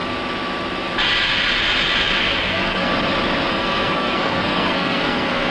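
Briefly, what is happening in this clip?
Vertical broaching machine running.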